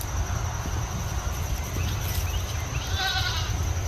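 A Nigerian dwarf goat bleats once, a short wavering call about three seconds in, under a faint steady insect trill.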